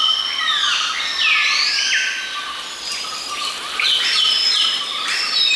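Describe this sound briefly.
Several forest birds singing together, with overlapping whistled phrases that sweep up and down in pitch. A steady high drone runs underneath.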